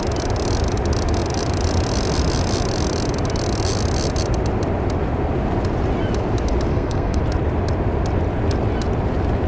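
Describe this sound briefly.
Steady rush of fast, turbulent river water below a dam's outflow, an even noise that holds at one level throughout.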